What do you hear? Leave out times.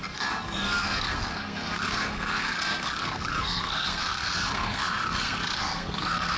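A large flock of demoiselle cranes calling together.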